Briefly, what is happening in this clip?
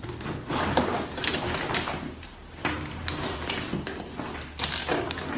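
Handling of a bike seat pack's nylon webbing straps and plastic buckles: quiet rustling and scattered small clicks as the straps are threaded around the seat post and pulled tight.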